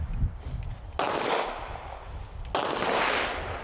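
Three 9mm pistol shots from a Canik Mete MC9, slow aimed fire at a steel target, spaced about a second and a half apart, each trailing off quickly.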